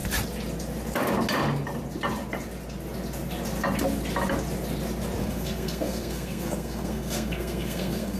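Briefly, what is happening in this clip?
A knife cutting and scraping through a raw whole chicken in a stainless-steel sink, a quick run of clicks and scrapes.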